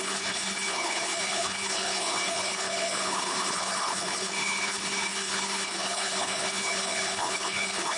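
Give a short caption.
Homemade wood lathe's electric motor running steadily, spinning a small wooden lure blank, while a chisel cuts into the turning wood in short scraping passes.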